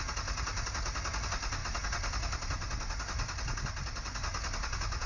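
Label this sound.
engine cranking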